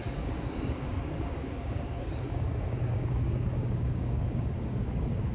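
Steady city traffic noise, with a vehicle's low engine hum growing stronger about halfway through.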